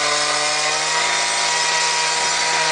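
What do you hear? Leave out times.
Two-stroke rotary rescue saw running hard as its blade cuts into a concrete block wall.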